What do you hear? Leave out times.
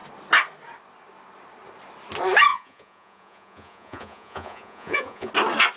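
German Shepherd dogs barking and yipping in play.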